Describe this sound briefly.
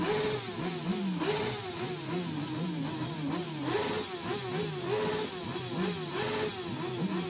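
Motorcycle engines revving up and down again and again, several overlapping.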